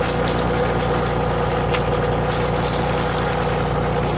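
Fishing boat's inboard engine running steadily: a low, even, pulsing drone.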